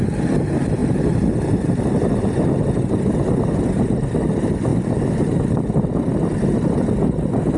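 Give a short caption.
Steady rushing noise of wind on the microphone mixed with the rumble of an Exway Atlas Pro 4WD electric skateboard's wheels rolling over the road at riding speed.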